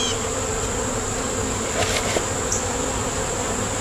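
Honey bees from an opened Langstroth hive buzzing in a steady, even hum.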